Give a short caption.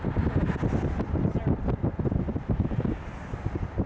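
Road noise of a moving car with wind buffeting the microphone.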